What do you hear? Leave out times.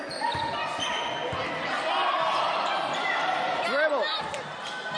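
A basketball bouncing on a hardwood gym floor during a game, heard under ongoing voices of players and spectators in a large, echoing gym.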